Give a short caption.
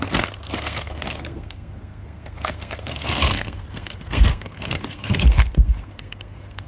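White paper gift bag crinkling and rustling as it is unsealed and opened by hand.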